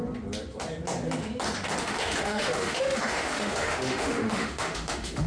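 The last notes of a hymn on upright piano die away, then a small congregation claps, with voices talking over it. A low thump comes near the end.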